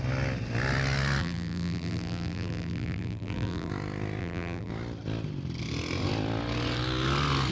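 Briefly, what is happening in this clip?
Dirt bike engines revving up and down repeatedly as the bikes accelerate and slow.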